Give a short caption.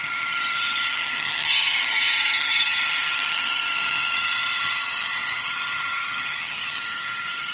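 HO-scale model freight train running, its Walthers SD70ACe locomotive's DCC sound decoder playing diesel engine sound through a small speaker over the rolling of wheels on track, with a steady high whine.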